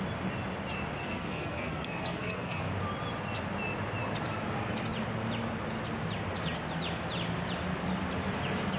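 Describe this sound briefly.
Outdoor ambience: many short bird chirps and calls over a steady hiss and low hum.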